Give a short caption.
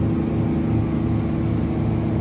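Motorboat engine running steadily at cruising speed, a constant drone with the rush of water from the hull and wake.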